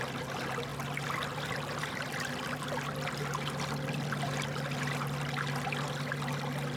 river drava, dvorjane - river flux, waves with foamy tops
Spodnji Duplek, Slovenia